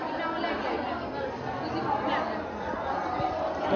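Background chatter: several voices talking over each other, none clear enough to make out.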